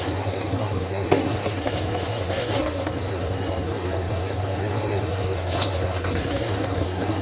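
Thinned tamarind water poured from a steel bowl into a clay pot of beans and vegetables, splashing as it fills the pot. A steady low hum runs underneath, with a few light clicks.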